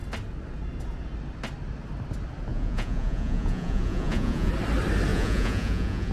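A city bus passing close by on the road, its engine and tyre noise swelling to a peak about four and a half seconds in and then fading, over a steady low traffic rumble.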